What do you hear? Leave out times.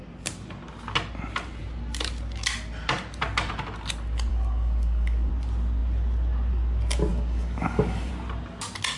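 Small handling sounds of clear tape and paper: scattered clicks and crinkles as pressed leaves are taped down onto a page.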